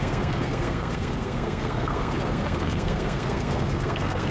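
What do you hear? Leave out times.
Bass boat moving slowly through calm water: a steady low motor hum, with water trickling and lapping along the hull.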